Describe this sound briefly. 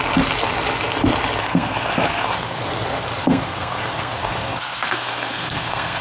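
Kimchi sizzling as it fries in oil in a nonstick frying pan, with sharp taps and scrapes of the spatula against the pan as it is stirred.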